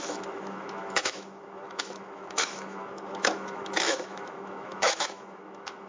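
A scattered series of sharp clicks and knocks, about nine, from a cordless driver and hard plastic air-intake parts being handled as the intake hose clip and air box screws are undone. A steady low hum sits underneath.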